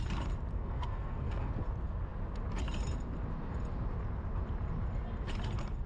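Bicycle rolling over city pavement: a steady low rumble of wind and road noise, with the front wire basket and frame rattling in short clicks a few times over bumps.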